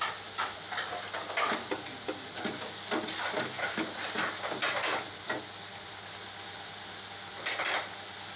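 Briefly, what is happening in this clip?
French fries deep-frying in the basket of a commercial electric deep fryer: the oil bubbles and sizzles steadily.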